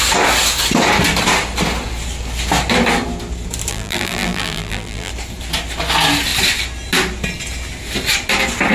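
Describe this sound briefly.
Thin sheet metal clanking and rattling irregularly as it is handled and passed through a manual three-roll bending machine to form an insulation jacket.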